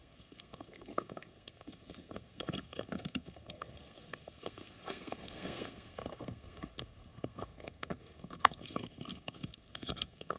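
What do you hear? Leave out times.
Miniature schnauzer gnawing a chew stick: faint, irregular crunches and clicks of teeth working on the chew.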